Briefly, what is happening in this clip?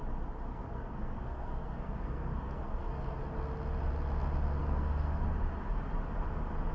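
Steady road and engine noise of a car cruising at freeway speed, picked up by a dashcam inside the cabin.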